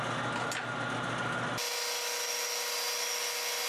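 Metal lathe running as a parting tool is fed into a spinning threaded bolt to cut it off. A little under two seconds in, the sound changes abruptly from the motor's steady hum to a hissy cutting noise with a few steady tones.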